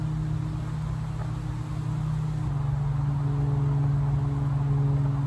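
Steady low mechanical hum, like a motor or engine running, growing a little louder through the middle and easing off near the end.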